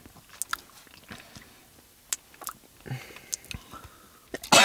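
A man coughing hard twice in quick succession about four and a half seconds in, set off by a mouthful of very hot chilli sauce. Before that there are only a few faint clicks and rustles.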